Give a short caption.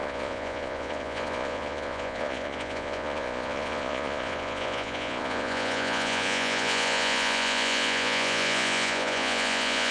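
A car's engine and its road and wind noise, heard from inside the cabin. The engine note rises and falls over and over as the car speeds up and eases off through the bends.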